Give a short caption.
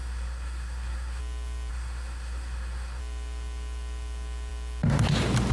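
Steady electrical mains hum from the room's sound system.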